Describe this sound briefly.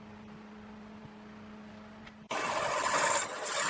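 Wood lathe motor humming steadily while the work spins.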